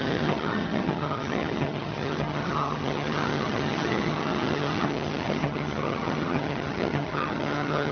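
A GWR multiple-unit passenger train rolls slowly through a station platform with a steady rumble. Its wheels click over rail joints about every half second, with brief light wheel squeals.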